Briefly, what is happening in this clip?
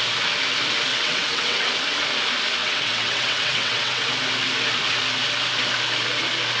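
Chicken pieces frying in hot oil in a shallow pan, with a steady sizzle and a few faint clicks.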